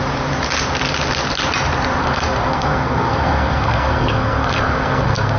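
Close-miked eating of fried mojarra fish: a burst of sharp, crackling crunches from about a half to two seconds in, then softer chewing with a few stray clicks. The fish is tough and dried out.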